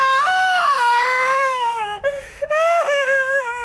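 A man wailing in exaggerated crying: two long, high-pitched cries that slide downward, with a short break a little past halfway.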